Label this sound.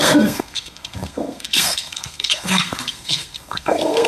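cough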